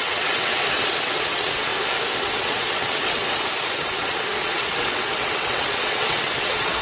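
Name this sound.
cutting torch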